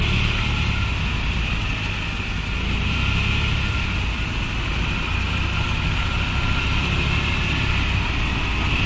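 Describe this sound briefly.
Side-by-side utility vehicle engine running steadily at road speed, heard from aboard the moving vehicle.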